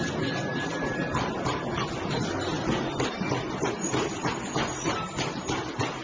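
Ring rolling machine working a red-hot steel ring: a steady machinery noise with repeated metallic knocks, coming faster and sharper from about halfway through, about three a second.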